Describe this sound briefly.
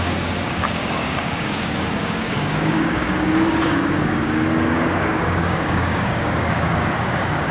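Street traffic with motorbikes riding past.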